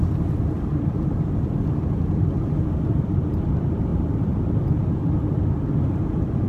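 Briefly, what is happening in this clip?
Steady cabin noise of a car driving along a snow-covered road: a low, even rumble of engine and tyres.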